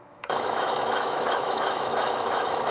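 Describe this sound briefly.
Hole saw in a drill press cutting into a steel tube: a steady high whine of the spinning saw biting the metal.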